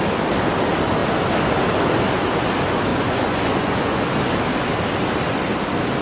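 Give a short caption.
Breaking ocean surf and churning whitewater, a steady dense wash of noise that never lets up.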